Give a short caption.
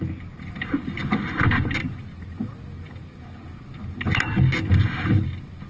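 Wind on the microphone and water rushing along the hull of a sailing yacht under way, a steady low rumble.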